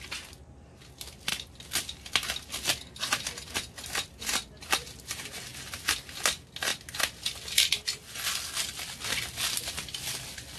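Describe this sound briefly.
Plastic bubble wrap being pulled and torn off a small cardboard box. It crinkles and crackles in an irregular run of sharp rustles.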